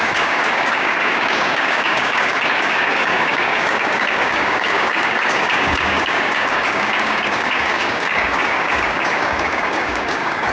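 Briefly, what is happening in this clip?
Volleyball players applauding each other after the match, many hands clapping together.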